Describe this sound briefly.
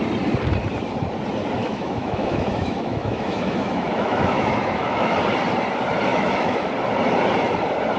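Container freight train hauled by an electric locomotive passing close by: a steady rumble of the wagons with clickety-clack of the wheels over the rail joints.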